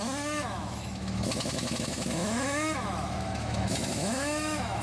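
Pneumatic impact wrench on a race truck's front wheel, run in three bursts. Each burst is a hiss of air with a whine that rises in pitch as the tool spins up, over a steady low hum.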